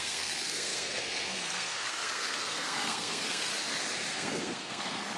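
Steady rushing hiss of tyres on a wet, slush-covered road.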